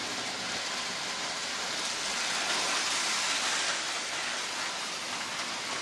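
Electric model train running around its track, a steady whirring rumble of motor and wheels on the rails that grows a little louder about two and a half to three and a half seconds in.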